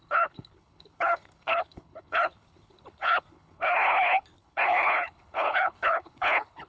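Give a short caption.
Freshly started beagle pups giving tongue on a track.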